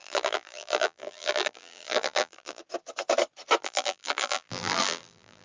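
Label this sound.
foam board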